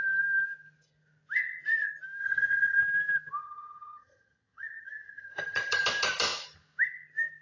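Clear whistled phrases, each a few held notes stepping down in pitch, repeated four times. About five and a half seconds in comes a quick run of about eight sharp clicks, and a faint low hum runs underneath.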